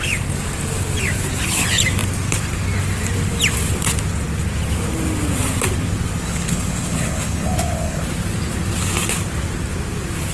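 Kulekhara greens (Hygrophila auriculata) being picked by hand: a few sharp snaps of stems breaking and faint rustling of the leaves, spaced a second or two apart.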